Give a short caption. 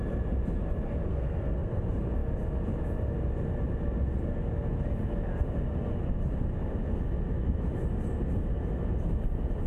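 A train running steadily along the track, heard from on board: a constant rumble of wheels on rail with a faint steady hum over it.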